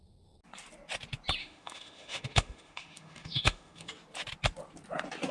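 Homemade knife blade whittling a dry, hard hazel stick: a run of irregular sharp clicks and short scrapes as shavings are cut, starting about half a second in.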